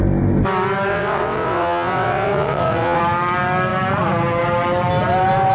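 Tuned two-stroke drag motorcycles running flat out, their engine pitch climbing and dropping back sharply at each gear change, about three times. Less than a second in, a deeper, muffled engine sound cuts off abruptly as the racing bikes come in.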